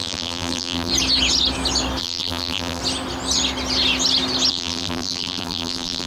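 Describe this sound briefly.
Eurasian tree sparrows chirping rapidly, many short calls overlapping.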